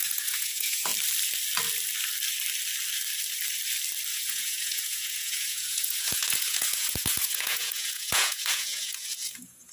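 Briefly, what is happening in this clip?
Garlic, onion and meat trimmings frying in oil in a nonstick wok: a steady sizzle with scattered clicks and scrapes of a plastic spoon stirring.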